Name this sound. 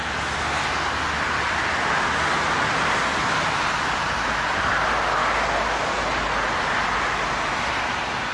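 jet airliner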